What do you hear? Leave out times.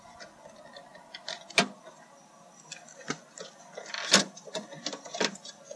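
Plastic interior door handle of a 1999 Toyota Sienna clicking and knocking against the bare door's sheet metal as it is pushed and wiggled in a test fit. The clicks come irregularly.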